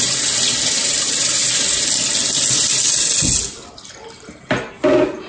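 Kitchen faucet running into a stainless steel sink while hands are washed, shut off abruptly about three and a half seconds in. It is followed by a brief, louder handling sound about a second later.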